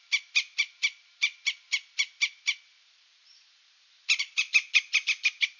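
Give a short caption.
A domestic goose honking in a fast, even series of loud calls.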